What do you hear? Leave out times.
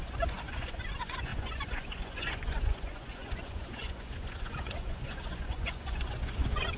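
Wind rumbling on an action-camera microphone carried by a runner, with the jostle of running across grass and faint short, scattered higher sounds.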